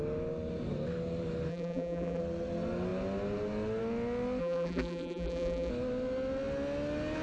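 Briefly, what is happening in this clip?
Suzuki Hayabusa's inline-four engine under way.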